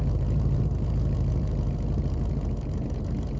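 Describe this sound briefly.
1986 Chevrolet C-10 pickup's engine, heard from behind at the exhaust, running after a cold start.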